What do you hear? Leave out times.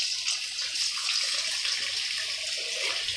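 Marinated soya chunks deep-frying in hot oil.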